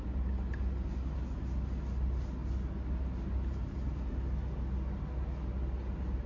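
Steady low rumble of background noise, even throughout, with no clear distinct events.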